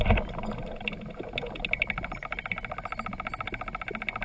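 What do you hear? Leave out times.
Muffled underwater sound heard through a submerged camera: water noise and a low rumble.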